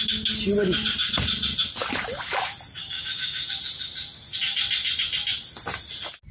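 Insects chirping in rapid trills of about ten pulses a second, loudest near the start and again about four and a half seconds in, with a few sharp clicks. Everything cuts off abruptly just before the end.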